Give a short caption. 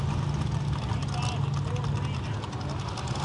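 Race truck engines running at a dirt track.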